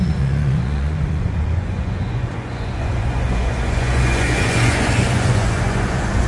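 Road traffic with engines rumbling steadily. A city bus passes close by about three and a half to five and a half seconds in, bringing a rush of hiss that swells and fades.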